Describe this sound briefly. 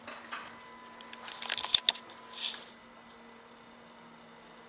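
A few clicks from the key fob and switches.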